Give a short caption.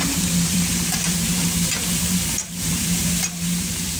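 Masa picadas and steak strips sizzling steadily on a restaurant flat-top griddle, with a low hum underneath.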